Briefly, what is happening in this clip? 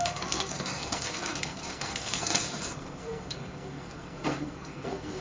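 Crunching and chewing of a crisp lemon ginger snap cookie.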